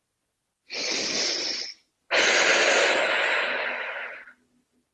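A woman's deep breathing close to the microphone: a short breath about a second in, then a longer, louder one that fades away.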